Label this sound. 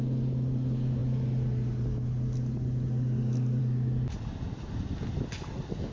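motor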